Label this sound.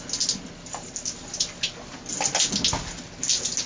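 water splashing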